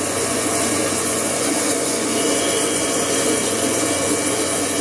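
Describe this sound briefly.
Ultrasonic tank running, the water cavitating under the ultrasound: a steady, harsh hiss with a low hum underneath.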